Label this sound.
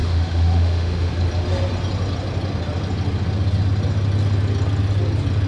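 engine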